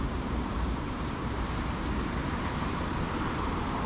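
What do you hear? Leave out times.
Steady road traffic noise, the mixed rumble of passing cars that swells and fades.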